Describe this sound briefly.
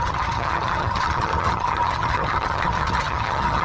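Fixed-gear bicycle being ridden: a steady rush of tyre and road noise with rattles.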